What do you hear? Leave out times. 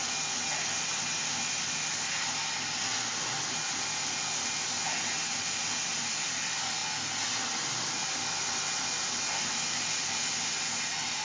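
Tormach CNC mill drilling small holes in an aluminium plate, under a steady hiss of mist coolant spray.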